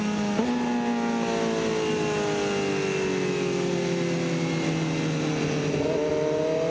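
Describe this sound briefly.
BMW S1000RR's inline-four engine at track pace, revs rising and falling through corners.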